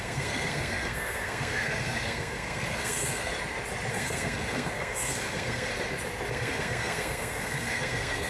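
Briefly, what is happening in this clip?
Stainless-steel passenger carriages rolling past at steady speed: a continuous rumble of wheels on rail with scattered clicks over the rail joints and a thin, steady high wheel squeal.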